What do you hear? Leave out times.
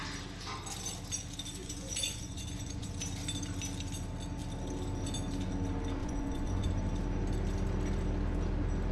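Scattered light metallic clinks and rattles of crane rigging chains and hardware.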